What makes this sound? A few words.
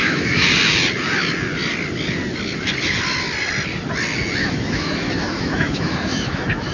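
goose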